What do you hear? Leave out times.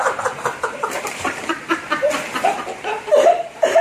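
Men laughing and snickering, one laughing through a mouthful of food.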